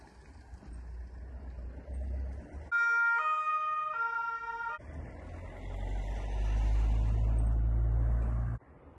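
Two-tone police siren sounding briefly, high-low-high, about three seconds in. Before and after it comes the low rumble of a car driving off, which builds to its loudest near the end and then cuts off suddenly.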